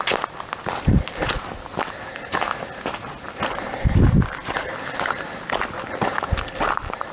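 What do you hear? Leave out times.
Footsteps of a person walking at a steady pace on a dirt track covered with dead leaves, each step a short crunch.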